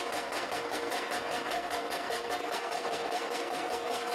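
Rock-crusher roller mill running with its worn steel rollers knocking together fast and evenly, about six knocks a second, over a steady hum. The knocking comes from the washboard and flat spots worn into the wheels.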